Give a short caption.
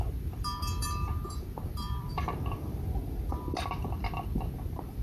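A livestock bell clinking and ringing irregularly as a grazing water buffalo moves.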